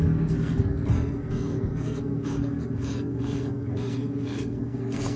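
Pencil scratching on paper in short, irregular strokes as a zigzag line is sketched, over a steady low hum.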